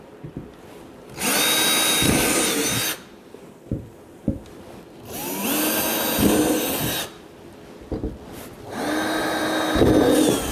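Cordless drill with a 1/8-inch bit drilling pilot holes through plastic Hyfax runners into a plastic sled: three short runs, each whining up to speed and winding down at the end, with light knocks between them as the bit is moved to the next hole.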